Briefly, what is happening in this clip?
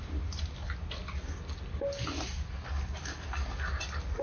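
A pet chewing and crunching dry dog-food kibble, heard as faint scattered clicks and crackles, with two short pings.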